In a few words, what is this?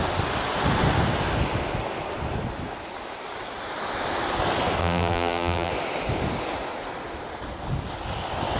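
surf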